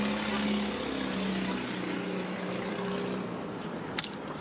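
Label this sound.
motorcycle engine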